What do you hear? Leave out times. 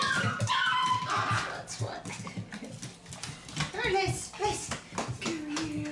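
Shiba Inu puppy yipping and whining during play, in high, wavering bursts.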